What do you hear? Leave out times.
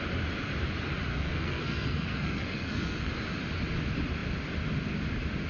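A car driving through a highway tunnel: steady road and engine noise with wind rush.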